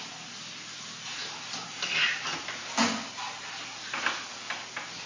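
Ragi mudde being stirred and worked in a cooking pot: short knocks and scrapes against the pot over a steady hiss. The loudest knock comes about two and a half seconds in.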